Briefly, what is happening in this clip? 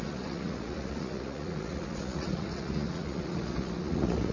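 Steady low hum of a large ferry's engines and shipboard machinery, with a noisy rush over it.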